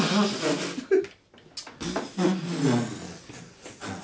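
A man blowing his nose hard into a tissue: a loud, honking blast at the start and a shorter one about a second later, followed by voices.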